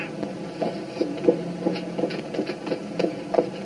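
A cat meowing, with a few light taps.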